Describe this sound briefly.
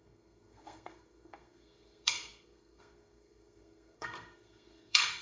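Ginger slices dropped by hand into an empty aluminium pot, landing with short clinks and taps on the metal.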